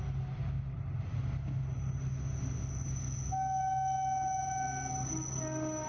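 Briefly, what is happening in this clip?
ZDM4A narrow-gauge diesel locomotive passing close, its engine running with a steady low rumble. Several squealing tones come and go over it.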